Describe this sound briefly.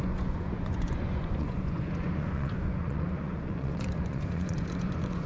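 A motor engine running steadily: a constant low hum over a rumble.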